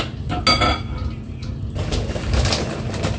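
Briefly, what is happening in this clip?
Metal spoon stirring and scraping a liquid marinade in a cut-glass bowl.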